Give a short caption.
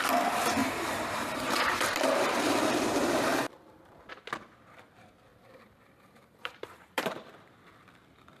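Skateboard sounds: wheels rolling on pavement and sharp clacks from the board popping, striking ledges and landing.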